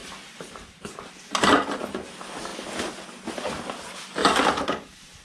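Boat-kit items (the carry bag and its contents) being handled and set down on a pile on scales: a series of short clattering, rustling bursts, the loudest about one and a half seconds in and again near the end.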